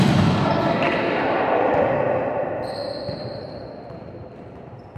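Indoor volleyball practice: a volleyball hitting in an echoing gym hall, with a loud wash of noise at the start that fades away over about four seconds. A thin high-pitched tone comes in about halfway through.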